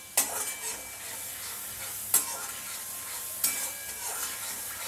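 Oil sizzling steadily in a metal wok while a metal spatula stirs, with a few sharp clanks of the spatula against the pan.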